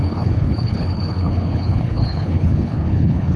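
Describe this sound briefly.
Tri-Rail double-deck commuter train rolling past, a steady low rumble from the wheels and running gear.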